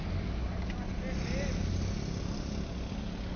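Street traffic noise: a steady low rumble of vehicle engines, with a motorcycle riding past.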